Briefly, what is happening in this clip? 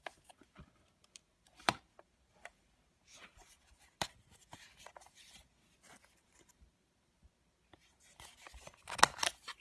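Thin clear CPE plastic packaging bag crinkling and rustling as it is handled and pulled open, in irregular bursts.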